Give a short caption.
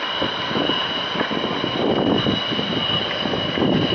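Antonov An-124's four D-18T turbofan engines running at taxi power as the freighter turns onto the runway. A steady high two-tone whine sits over an uneven low rumble.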